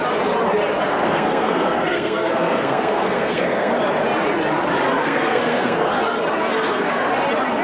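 Speech with crowd chatter: several people talking at once, a woman answering the press among them.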